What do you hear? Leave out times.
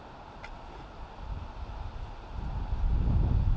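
Wind buffeting the microphone outdoors.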